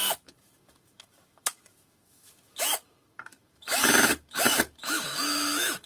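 Parkside PBSA 12 12-volt cordless drill-driver driving a screw into wood with a PZ2 bit, run in short bursts on the trigger. One burst at the start, then a pause, then more bursts in the second half, with a longer run of about a second and quick blips about three a second near the end, the motor whirring up and down with each.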